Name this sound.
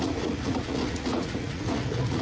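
cheese grater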